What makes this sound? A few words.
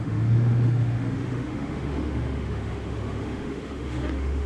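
motor vehicle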